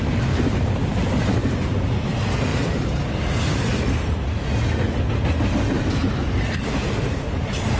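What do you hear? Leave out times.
Double-stack intermodal container train rolling past: steady noise of steel wheels on rail, with repeated clacks as the wheels go by.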